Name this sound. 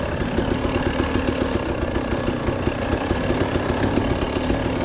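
dirt bike engine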